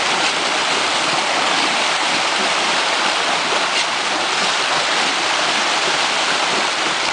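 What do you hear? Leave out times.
Rainbow trout thrashing at the surface in a feeding frenzy: a dense, steady splashing and churning of water.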